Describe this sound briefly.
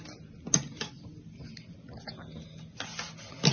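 Jigsaw puzzle pieces being handled and pressed into place: scattered clicks and taps.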